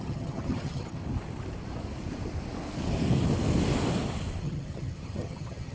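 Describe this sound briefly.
Small surf waves washing up and running back over a sandy shore, with wind buffeting the microphone.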